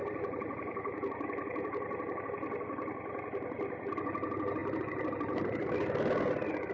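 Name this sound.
motorcycle engine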